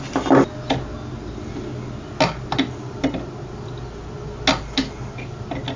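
Handheld battery spot welder putting spot welds through a nickel strip onto the end of a cylindrical lithium-ion cell: a series of short, sharp clicks and snaps, several in close pairs. The loudest click comes about half a second in.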